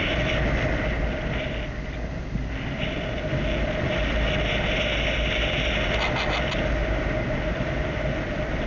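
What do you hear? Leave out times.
Wind noise from the airflow of a paraglider flight buffeting the camera microphone.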